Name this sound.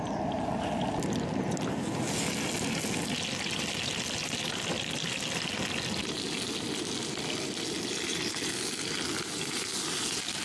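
frying oil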